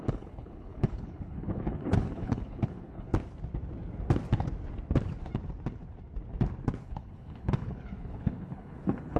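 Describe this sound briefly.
Aerial firework shells bursting in a dense barrage: many sharp bangs in quick, irregular succession over a continuous low rumble.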